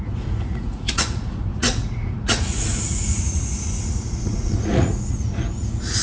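An egg tapped three times against a frying pan, then a sizzling hiss that starts with the last tap, eases off, and swells much louder near the end.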